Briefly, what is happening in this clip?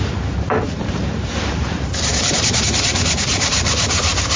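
Stick of charcoal scraped rapidly back and forth on drawing paper, a dry scratchy rubbing in quick repeated strokes.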